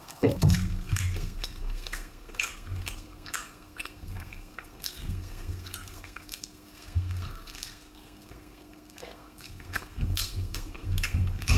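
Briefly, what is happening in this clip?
Close-up chewing and biting of curried mutton leg meat eaten by hand, with wet mouth smacks and a few sharper clicks; the meat has turned tough.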